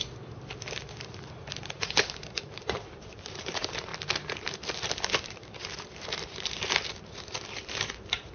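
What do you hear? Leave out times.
Thin plastic packaging bag crinkling and rustling in irregular crackly bursts as a phone charger is unwrapped from it.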